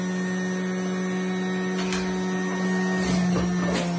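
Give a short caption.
Electric juicer motor running with a loud, steady whine.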